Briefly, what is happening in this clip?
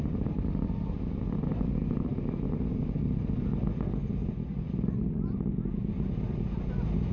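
Atlas V rocket's launch roar reaching the spectators: a loud, steady deep rumble.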